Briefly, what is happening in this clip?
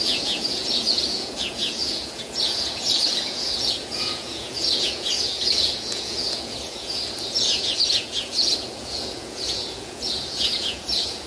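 A thick pot of haleem cooking as a metal ladle stirs it, with a steady run of short, high, chirp-like ticks throughout.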